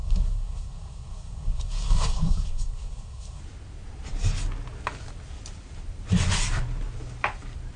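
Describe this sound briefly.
Hands pressing and scooping powdered gym chalk in a plastic tub, giving a series of soft, separate crunches.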